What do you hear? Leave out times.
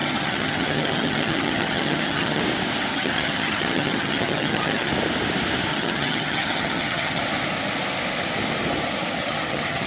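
A small waterfall of river water pouring through a gap in an earthen bank into a pool, rushing steadily.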